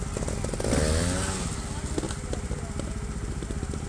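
Trials motorcycle engine running at idle, with a brief rise and fall in revs about a second in.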